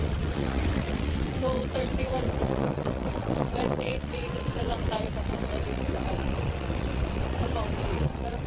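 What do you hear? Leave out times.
Loud, steady wind rush and road noise on a phone's microphone while riding on a motorcycle, with the vehicle's noise underneath.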